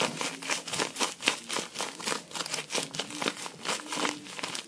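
Homemade paper squishy cube being squeezed again and again, its taped paper crinkling in quick, dense crackles, with one louder crackle near the end.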